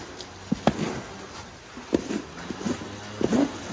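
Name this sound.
scraper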